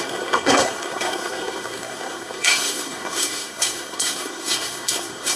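Fresh stinging nettle leaves rustling as they are pressed down by hand into a saucepan of simmering stock and potatoes, over a steady faint sizzle from the pot. A sharp click comes a little under two and a half seconds in.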